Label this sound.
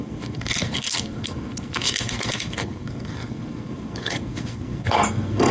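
coin roll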